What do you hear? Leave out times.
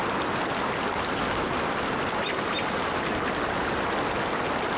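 Steady rush of flowing water.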